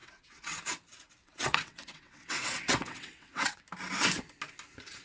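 Crivit folding pocket knife's steel blade slicing through cardboard in about five separate strokes. The blade, not very sharp, cuts the cardboard only fairly well.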